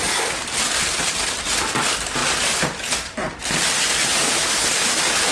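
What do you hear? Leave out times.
Clear plastic packaging bag crinkling and rustling in close-up as a new printer is pulled free of it, with scattered small knocks and squeaks from the polystyrene foam packing blocks.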